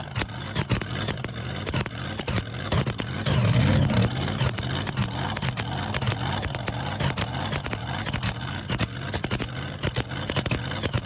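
Supercharged Hemi V8 of a mini rod pulling tractor idling roughly during warm-up, with irregular sharp exhaust pops. It is blipped once to a louder, fuller rev about four seconds in.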